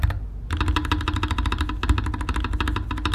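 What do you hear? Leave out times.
Keychron S1 low-profile mechanical keyboard with Gateron Low Profile Red linear switches and LSA double-shot PBT keycaps being typed on.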